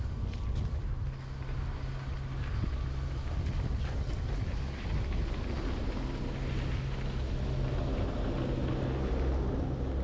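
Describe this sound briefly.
Mountain bike riding down a dirt trail: wind buffeting the camera microphone over a constant rumble of tyres and frame, with sharp knocks and rattles from bumps.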